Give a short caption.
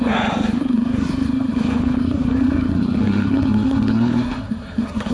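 Yamaha dual-sport motorcycle engine running at a steady pace on a muddy trail.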